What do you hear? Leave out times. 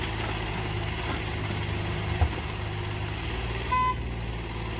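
Yanmar ViO mini excavator's diesel engine running steadily as it digs and loads soil.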